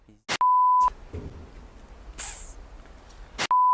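An edited-in 1 kHz beep tone sounds twice, each about half a second long and each opened by a click, once near the start and again at the end, cutting off the speech: a censor bleep of the kind played over TV colour bars. Between the beeps there is only faint outdoor background.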